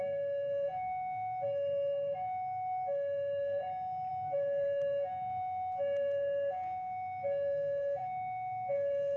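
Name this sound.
level crossing alarm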